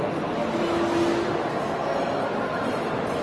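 Dense crowd chatter: the babble of hundreds of diners talking at once in a large hall, with no single voice standing out. A short steady tone sounds from about half a second in for under a second.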